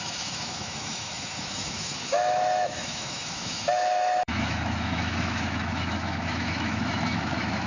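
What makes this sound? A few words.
steam engine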